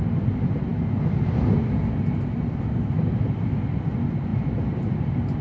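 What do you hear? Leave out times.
Cabin noise of an E7 series Shinkansen running at high speed: a steady low rumble and rushing with a faint high whine, and a few brief knocks.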